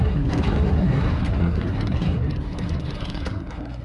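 Car driving slowly over a cobblestone street, heard from inside the cabin: a steady low rumble of engine and tyres with small irregular knocks from the stones, easing off near the end as the car slows.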